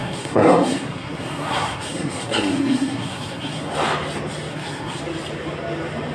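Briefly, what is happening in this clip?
Hand painting work: rubbing and scraping against the wall.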